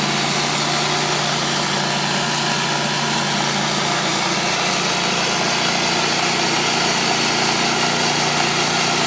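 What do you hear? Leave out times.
TimberKing 1600 portable bandsaw sawmill running.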